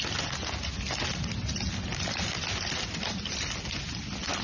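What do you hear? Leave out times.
Plastic snack wrappers crinkling and rustling in irregular bursts as monkeys grab at a pile of packets and bananas, over a steady low background noise.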